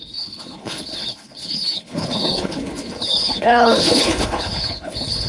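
Domestic pigeons in a wooden loft, with wing flapping in the middle of the stretch. Throughout, a short high chirp repeats about twice a second.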